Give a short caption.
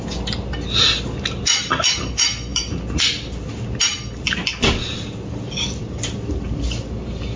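Metal spoon and fork clinking and scraping against a ceramic plate and bowl while eating: irregular, scattered clicks.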